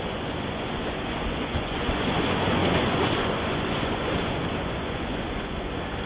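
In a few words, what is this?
river rapids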